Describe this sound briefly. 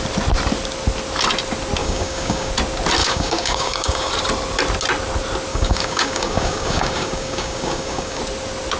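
Irregular small clicks and knocks of hands pressing Tektronix 'harmonica' multi-pin connectors onto board pins and handling wiring inside an oscilloscope chassis.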